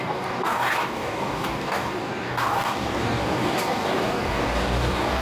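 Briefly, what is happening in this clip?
Trowel scraping and dabbing wet cement mortar onto a circular wire frame.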